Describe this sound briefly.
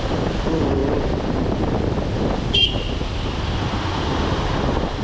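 Motorcycle being ridden at road speed: steady wind rush on the camera microphone over the engine running.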